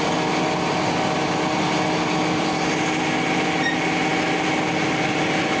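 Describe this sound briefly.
Mobile truck crane's diesel engine running steadily.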